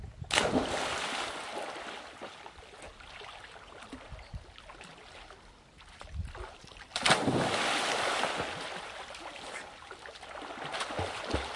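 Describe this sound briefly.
Children jumping into a river: three loud splashes, each settling into sloshing water.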